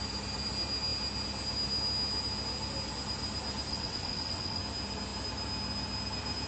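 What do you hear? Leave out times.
Beko WRE6512XWWE front-loading washing machine spinning: a steady high-pitched motor whine that rises slightly in pitch, over a low hum and a fast, even pulsing rumble from the drum. This is the machine the owner reports for heavy vibration during spin.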